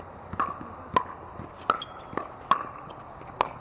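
Pickleball rally: about seven sharp pops of paddles striking the hollow plastic ball, roughly every half second and coming faster near the end as the players volley at the net.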